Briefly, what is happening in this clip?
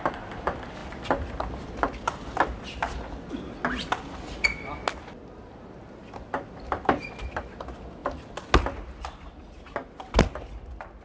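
Table tennis ball clicking off rubber bats and the table in quick doubles rallies, in runs of rapid strokes broken by short pauses between points. A few short high squeaks of players' shoes on the court floor come between strokes.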